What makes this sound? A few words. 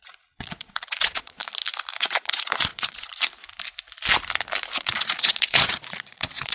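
card pack wrapper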